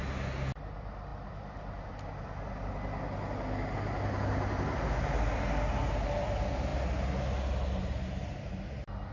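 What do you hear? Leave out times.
Diesel engines of heavy tractor-trailer trucks running as the trucks drive toward and past, a deep steady rumble.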